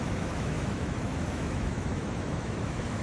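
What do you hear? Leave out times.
Rough surf churning and breaking against the seawall below, a steady wash of foaming water, with wind rumbling on the microphone.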